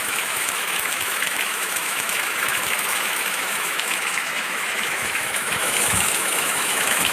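Heavy rain pouring down as a steady dense hiss, with a couple of soft low knocks past the middle.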